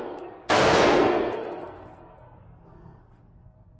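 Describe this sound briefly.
AR-15 pistol chambered in .300 Blackout firing four loud shots in an indoor range, each with a long echoing tail.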